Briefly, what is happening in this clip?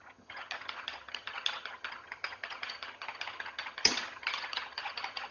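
A homemade wooden holdfast clamp, with its metal rod and round wooden knob, rattling and clacking in quick, uneven clicks as it is shaken and worked by hand.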